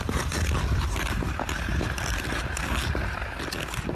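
Ice skates on an outdoor rink: blades clicking and scraping on the ice, with a longer scraping hiss in the middle, under a low rumble.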